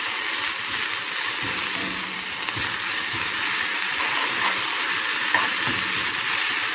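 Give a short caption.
Ridge gourd peels frying in a kadai with a steady sizzle, stirred with a steel spoon that scrapes and knocks against the pan now and then.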